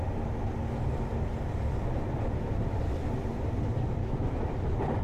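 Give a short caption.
Tobu 60000 series electric train running steadily, heard from inside the car: a continuous rumble of wheels on rail, with short clicks from rail joints here and there.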